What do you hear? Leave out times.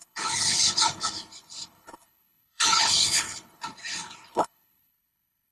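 Spatula scraping and stirring against a metal wok through thick coconut-milk fish rendang, in four rasping strokes.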